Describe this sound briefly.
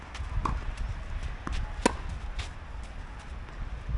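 Tennis rally.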